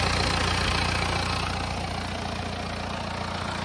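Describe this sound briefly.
Perkins diesel engine of a TUG MA50 baggage tow tractor running at idle with its hood open.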